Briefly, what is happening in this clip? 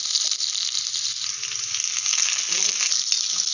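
Hot oil sizzling in a pan as curry leaves, sliced shallots and green chillies fry, with occasional clicks of stirring.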